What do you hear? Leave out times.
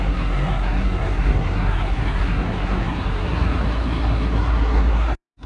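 A motor vehicle engine running close by, a steady low hum with road noise.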